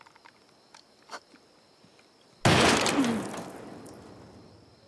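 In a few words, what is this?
bang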